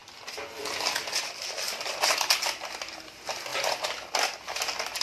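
Baking paper crinkling and rustling in short, irregular crackles as it is lifted and handled with a rolled-out sheet of dough on it.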